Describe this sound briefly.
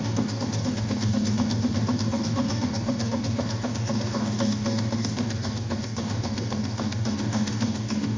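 Small homemade Stirling engine with a CD flywheel running, its moving parts making a fast, even mechanical clatter over a low hum.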